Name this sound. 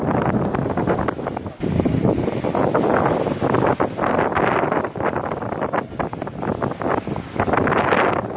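wind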